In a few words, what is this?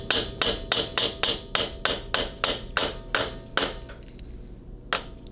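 hammer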